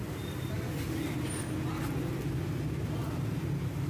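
A motor vehicle engine running, a steady low rumble, with faint voices.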